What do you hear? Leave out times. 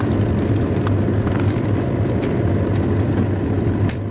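Steady roar of a gas stove burner under an aluminium wok of simmering vinegar and vegetables, with scattered light taps and scrapes of a wooden spatula stirring.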